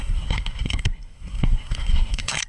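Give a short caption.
Dog running and bounding through snow, heard through a camera harness on its back: quick irregular crunches and knocks from its paws and the rattling mount, over a low rumble of motion and wind on the microphone.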